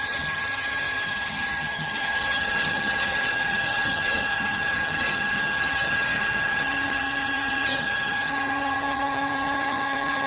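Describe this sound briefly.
CNC router spindle running steadily with a high whine over a hiss of cutting noise as its bit carves a relief into a Corian slab.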